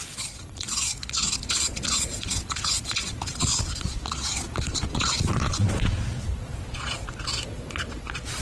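A Jindo-mix puppy chewing apple: crisp, wet crunches at an irregular pace, loudest about five to six seconds in.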